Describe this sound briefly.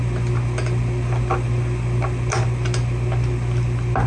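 Small metallic clicks and taps of a screwdriver prying and probing at a chainsaw's clutch and chain-brake parts, irregular.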